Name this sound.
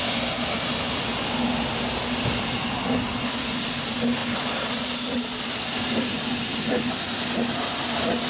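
steam locomotive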